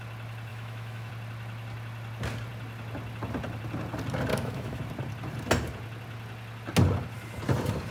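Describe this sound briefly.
McNeilus rear-loader garbage truck's diesel engine idling steadily, while a plastic wheeled trash cart is rolled up and tipped by hand into the hopper.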